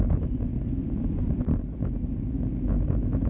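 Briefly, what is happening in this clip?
Wind rumbling on a GoPro Hero Session's microphone as it rides on a road bike in a racing bunch, mixed with the hiss of tyres on asphalt and many small clicks and rattles.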